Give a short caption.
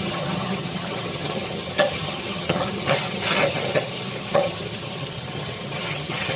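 Omelette sizzling in a hot iron frying pan.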